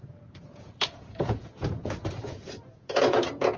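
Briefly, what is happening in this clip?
Irregular bursts of clicking and rattling from tools and metal parts as a scrap microwave oven is taken apart, with short quieter gaps between them.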